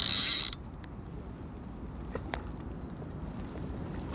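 Centrepin reel's ratchet buzzing as the reel spins while a hooked bream is played. It stops abruptly under a second in, leaving only faint rustles and a couple of small clicks.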